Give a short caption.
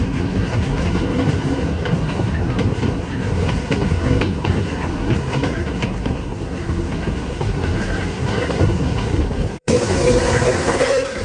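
Narrow-gauge steam train running, with carriage rattle and wheels clicking over the rail joints.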